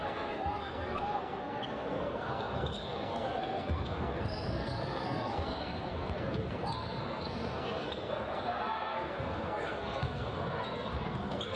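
Basketball being dribbled on a hardwood gym court, its bounces under the steady chatter of spectators.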